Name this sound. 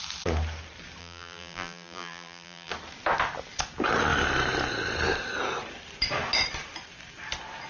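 stone bowl sizzle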